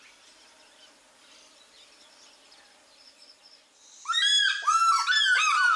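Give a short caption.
African fish eagles calling.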